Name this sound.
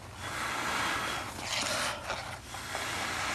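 blowing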